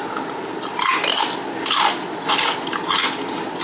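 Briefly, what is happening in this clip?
Crunching of a Xxtra Flamin' Hot Doritos tortilla chip being eaten.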